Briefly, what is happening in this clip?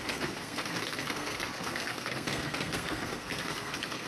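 Steady heavy rain falling on a paved street and sidewalk, a dense even hiss with many close individual drop hits.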